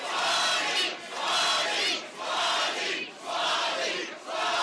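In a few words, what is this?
crowd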